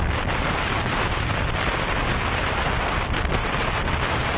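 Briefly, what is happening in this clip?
Steady wind rushing over the microphone on the deck of a boat under way, mixed with the hiss of the choppy water: one even, unbroken roar.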